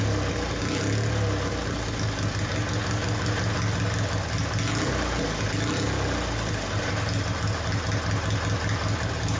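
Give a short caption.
Briggs & Stratton 16 hp opposed-twin engine of a racing lawn mower idling steadily through a custom 2.5-inch exhaust with a chrome tip.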